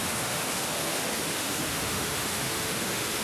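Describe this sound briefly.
Floodwater rushing steadily out of a dam's open floodgates and pounding into foaming whitewater below, a loud, unbroken, even noise. The gates are opened wide to let off excess water after heavy rain.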